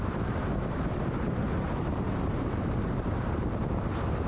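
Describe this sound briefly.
Steady road noise of a car driving on a freeway: a constant low rumble of tyres and wind with no distinct tones or changes.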